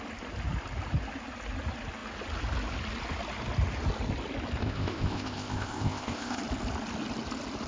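Small waterfall splashing and rushing steadily, with irregular low rumbles underneath.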